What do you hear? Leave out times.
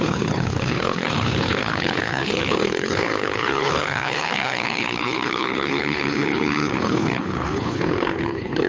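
Several motocross bikes racing, their engines revving up and falling back over and over, overlapping as they pass.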